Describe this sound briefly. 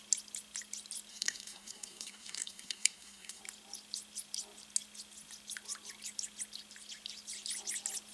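Metal spoon stirring a thin liquid in a small glass bowl, with light, irregular clicks and scrapes of the spoon against the glass throughout.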